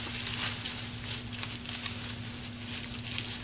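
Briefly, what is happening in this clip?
Metallic tinsel and cellophane crinkling and rustling as a puppy moves through it, in many short crackles, over a steady low hum.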